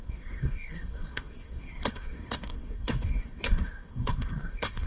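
Open wood fire crackling, with sharp irregular pops about two a second. A small bird chirps repeatedly in the background.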